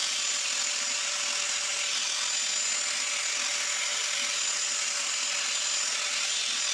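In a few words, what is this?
sander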